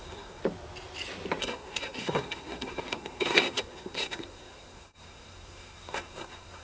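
Scattered light clicks, taps and rubbing of small objects being handled and moved, thickest in the first half and sparser near the end.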